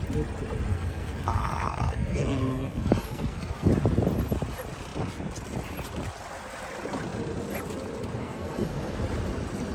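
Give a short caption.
Wind buffeting the microphone over the low, steady running of a fishing boat's outboard motor at trolling speed, with faint voices now and then.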